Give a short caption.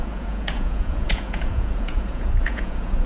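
Typing on a computer keyboard: a quick, irregular string of key clicks as a word is typed.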